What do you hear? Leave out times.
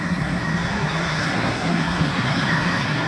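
Case IH self-propelled sprayer's diesel engine running steadily as the machine drives close past, spraying liquid fertilizer.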